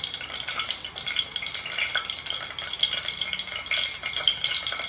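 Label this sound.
frying oil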